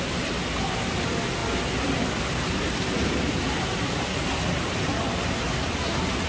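Steady hiss of background noise, even and unchanging, with no distinct sounds standing out.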